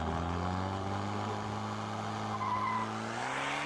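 Diesel drag truck's engine held at steady high revs, with a loud rushing noise over it and a short high whistle about two-thirds through. The revs rise slightly near the end, then drop off.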